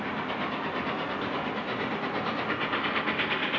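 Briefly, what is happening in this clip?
Steam locomotive working a train.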